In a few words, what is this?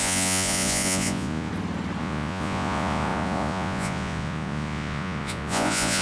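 car engine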